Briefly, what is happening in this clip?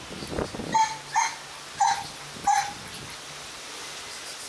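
Doberman Pinscher barking.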